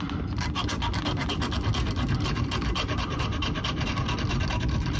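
Hand file rasping back and forth over plastic in quick short strokes, smoothing the glued seam on a round model-kit differential housing.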